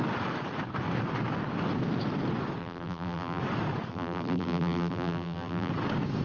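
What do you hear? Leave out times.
Wind buffeting the microphone of a phone filmed from a moving road bike riding in a group.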